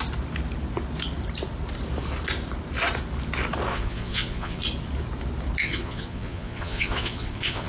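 Mouth sounds of people eating orange wedges: scattered short clicks and smacks as they bite and suck the flesh off the peel.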